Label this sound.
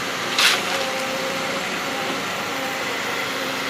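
excavator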